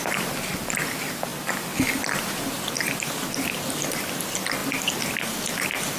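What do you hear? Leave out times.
Cat licking its front paw while grooming.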